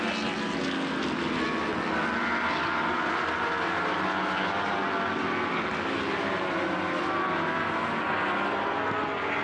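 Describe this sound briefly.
Superbike racing motorcycles passing in a pack, several engines revving at once, their pitch repeatedly falling and rising.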